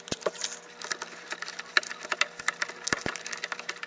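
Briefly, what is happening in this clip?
Hands working craft wire through a cardboard cereal box: faint scattered clicks and small taps over a faint steady hum.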